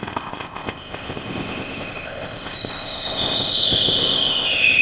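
Ground fireworks: crackling, then a loud whistling firework whose long whistle falls steadily in pitch, growing loud about a second in and going on to the end.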